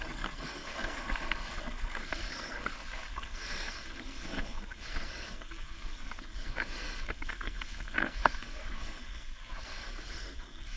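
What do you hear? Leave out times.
Water lapping and slapping against the hull of a small wooden outrigger fishing boat, steady throughout, with scattered light knocks and clicks on the boat.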